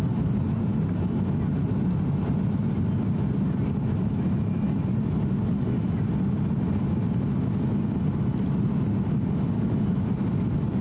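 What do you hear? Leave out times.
Steady, deep drone of jet engines and airflow heard inside the cabin of an Airbus A330-300 climbing after takeoff, its Rolls-Royce Trent 700 engines running evenly with no change in pitch or level.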